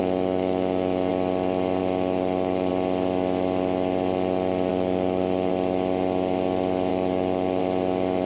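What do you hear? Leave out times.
Powered paraglider trike's engine and propeller running steadily in flight: a loud, even drone at one unchanging pitch.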